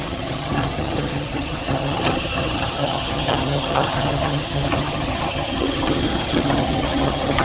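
OO gauge J72 model locomotive running along the track, its small electric motor giving a faint steady hum, with a few light clicks as the wheels pass over the rail joints and points.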